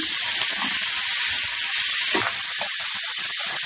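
Food sizzling in hot oil in a frying pan: a steady hiss dotted with small crackles.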